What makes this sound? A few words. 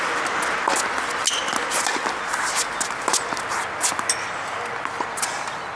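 tennis ball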